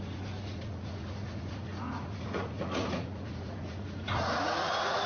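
A towel rubbing over a wet cat's fur, with soft rustling and scraping against a low steady hum. About four seconds in, a pet grooming blow dryer switches on: its motor whine rises and settles into a loud, steady rush of air.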